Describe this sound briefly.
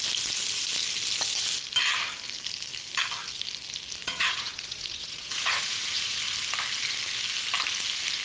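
Butter sizzling and bubbling in a cast iron pan around a bone-in rib eye steak.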